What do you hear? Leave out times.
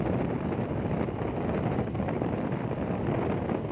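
Steady wind noise buffeting the microphone on a moving motorcycle, mixed with the rush of the ride.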